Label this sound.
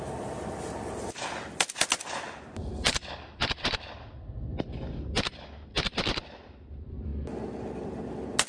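rifle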